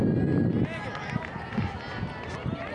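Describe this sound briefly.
Girls' high-pitched voices shouting and calling out across a softball field, over a background of crowd chatter.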